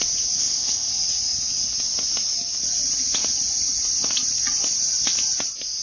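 Cooking oil pouring in a thin stream from a plastic bottle into a large aluminium pot, a steady low trickling rush that stops a little before the end. A constant high-pitched insect chorus runs above it, with scattered small clicks.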